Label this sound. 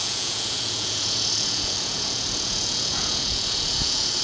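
insects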